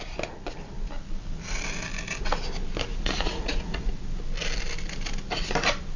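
Scissors snipping short slits into the edge of a cardboard disc: a series of separate crunchy cuts, with the cardboard handled between them.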